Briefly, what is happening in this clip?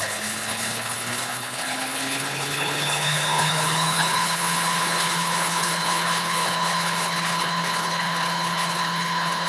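Thermomix TM6 blender motor running at top speed, grinding macadamia nuts and roasted whole spices to a powder.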